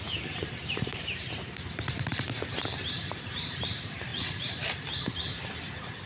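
A bird calls over and over with short falling notes, about three a second, against an outdoor background. Before the calls, a few sharp knocks and a brief rattle of clicks come from fish being cut on a boti blade over a steel plate.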